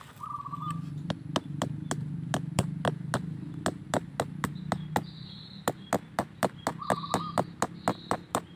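A long, even run of sharp taps, about four a second, with a short pause midway. A low hum sits underneath for the first half, and a short bird trill sounds twice.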